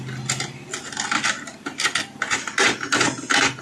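A screwdriver turning the screw terminals of a switch-mode power supply's terminal block to clamp wires: a string of small irregular clicks and scrapes, a few sharper ones in the second half.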